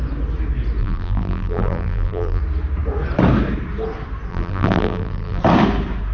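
Padel ball being hit back and forth in a rally: four sharp knocks of ball on racket and court in the second half, the loudest about five and a half seconds in, over a steady low rumble.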